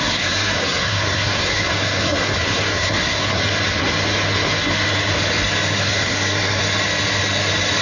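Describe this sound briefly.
Front-loading washing machine on its final rinse: the drum turning the wet shirts through the rinse water.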